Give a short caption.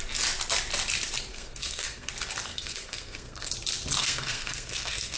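Foil wrapper of a Prizm football card pack crinkling and tearing as hands open it.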